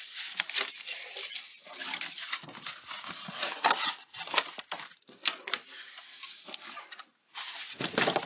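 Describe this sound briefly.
Bone folder burnishing the score lines of heavy cardstock, with the card creased and folded along them: a long run of irregular papery scrapes and rubs with short pauses between strokes.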